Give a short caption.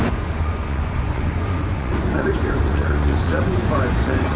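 City street traffic noise, a steady low rumble.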